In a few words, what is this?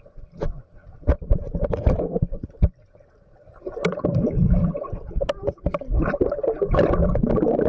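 water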